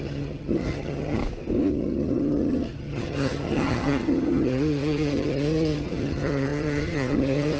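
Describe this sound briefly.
Kawasaki KX250 dirt bike engine heard close up from the rider's own bike, revving hard and dropping back again and again as it accelerates and shifts through the gears. A few sharp knocks come through over the engine.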